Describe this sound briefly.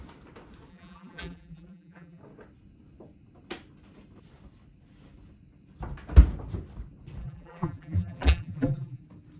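Kitchen handling sounds: a refrigerator door and food packs being taken out and set down, scattered clicks and knocks.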